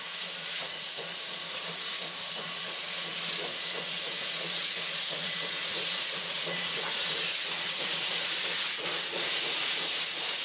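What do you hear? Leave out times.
The Iron Horse, a 1909 H.K. Porter steam locomotive, running past with steam hissing, its wheels and coach rolling on the rails.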